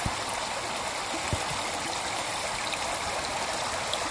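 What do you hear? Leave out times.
A shallow river flowing over stones and gravel.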